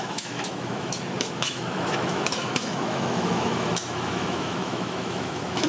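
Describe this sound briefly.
Kitchenware clatter: metal spoons and a ladle clink and knock against ceramic soup bowls and stainless steel pots, with many sharp knocks throughout, over a steady hum.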